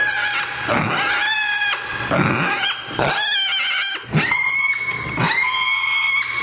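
Mini pig squealing: a run of about six high, drawn-out squeals, each lasting roughly a second.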